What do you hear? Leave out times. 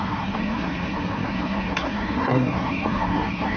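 Small clicks and taps of plastic parts being handled while hot glue is applied to a connector in a 3D-printed plastic battery case, over a steady low hum.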